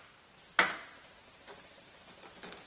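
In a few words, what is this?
wire connector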